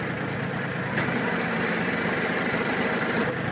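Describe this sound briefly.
Small tractor's engine running steadily, driving the hydraulics of a BH6600 backhoe attachment.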